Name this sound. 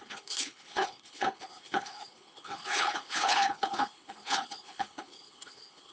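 shovel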